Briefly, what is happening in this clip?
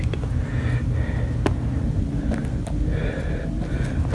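Plastic shrink-wrap being torn and crinkled off a Blu-ray case: a run of faint, scattered crackles and clicks.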